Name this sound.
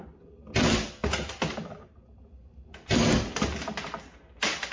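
paintball gun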